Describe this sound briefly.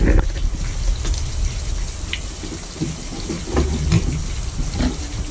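A group of young black piglets grunting, short scattered grunts and snuffles.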